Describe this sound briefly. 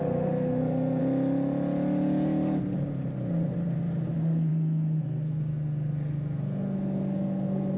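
Ford Mustang 5.0 V8 engine and exhaust heard from inside the cabin, rising in pitch under acceleration.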